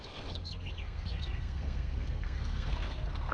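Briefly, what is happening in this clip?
Cape buffalo herd splashing and trampling in the shallows of a muddy waterhole, with many small splashes.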